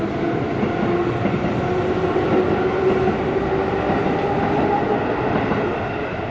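Keihan electric commuter train running past a level crossing at close range: a steady rumble of wheels on rail under a humming motor whine that rises slightly in pitch, easing off a little near the end as the train moves away.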